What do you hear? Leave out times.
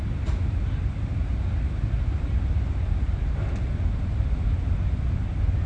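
Steady low rumble of a docked car ferry's engines.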